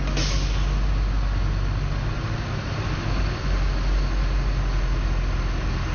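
A motor vehicle's engine running steadily close by, a deep low rumble, with a short hiss about half a second in.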